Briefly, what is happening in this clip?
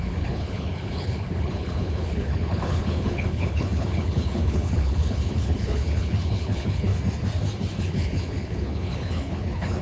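Freight train of steel covered hopper cars rolling past.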